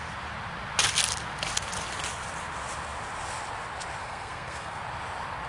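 Footsteps on dry grass and fallen leaves: a few sharp crackling steps about half a second in, then fainter ones, over a steady low outdoor rumble.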